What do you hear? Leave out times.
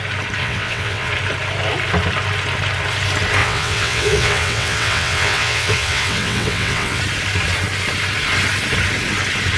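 Duck feet and lotus root sizzling in a stainless steel wok while a spatula stirs them, over the steady low hum of the electric cooktop, which is noisy.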